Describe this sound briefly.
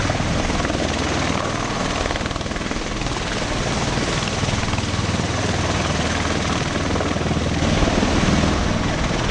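Military helicopters' rotors and turbine engines running loud and steady.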